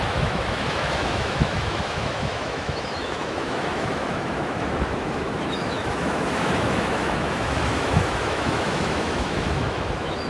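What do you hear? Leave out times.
Surf breaking and washing up a sandy beach, the noise swelling and fading with each wave, with wind buffeting the microphone.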